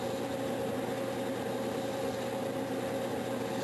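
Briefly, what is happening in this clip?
Clausing metal lathe running at a steady speed with an even whine and hum, spinning a generator armature while fine sandpaper is held against its copper commutator to polish it smooth.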